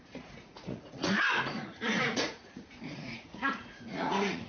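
Shiba Inu puppies play-fighting, growling and yapping at each other in several short bouts, loudest about one and a half seconds in.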